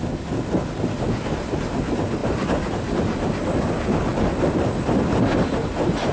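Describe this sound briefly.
Cab noise of Union Pacific 844, a 4-8-4 Northern steam locomotive, getting under way: a steady rumble and hiss with irregular knocks and clanks.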